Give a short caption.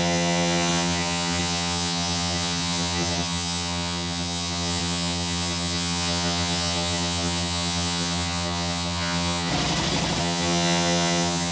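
Homemade bandsaw mill running steadily, its blade sawing lengthwise through a short teak log under the steady drone of the machine's motor.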